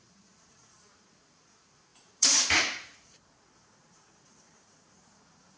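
Two compound bow shots, about two seconds in and near the end: each is a sharp crack of the string on release, followed about a third of a second later by a second hit as the arrow strikes the target.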